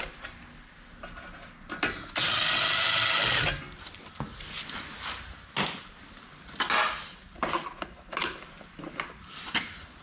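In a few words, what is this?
power driver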